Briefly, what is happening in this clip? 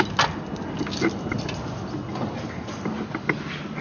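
Irregular light clicks and clatter of walking and handling, ending as a metal-framed glass entrance door is pulled open.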